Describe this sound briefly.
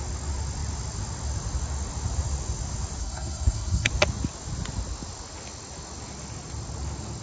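A driver striking a golf ball off the tee.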